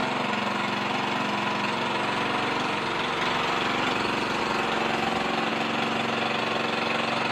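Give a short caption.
Small gasoline-engine water pump running steadily at an even speed, pumping water out of a well.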